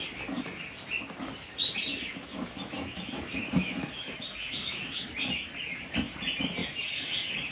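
Many red-whiskered bulbuls chirping continuously, with wings fluttering as the birds are shooed from cardboard boxes into a wire cage. A few short knocks come about one and a half, three and a half and five and a half seconds in.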